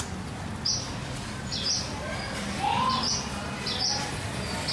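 A small bird calling over and over, a short high chirp about once a second, with one sharp tap just after the start.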